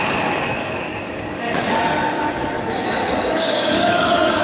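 Badminton rally: sneakers squeaking in short high-pitched bursts on the court mat as the players move and turn, with racket hits on the shuttlecock.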